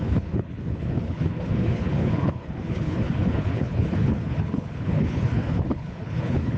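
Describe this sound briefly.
Wind buffeting the microphone in gusts, over the distant drone of stand-up jet skis running on the sea, their pitch wavering faintly as they throttle up and turn.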